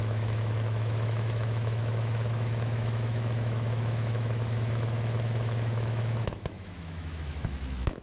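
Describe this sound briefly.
Rolls-Royce Griffon 58 V12 aero engine running steadily and loud on a test stand, driving its propeller, with a strong low drone.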